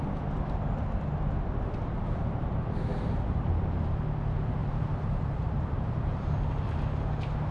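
Steady low mechanical hum, with a constant rush of outdoor background noise over it.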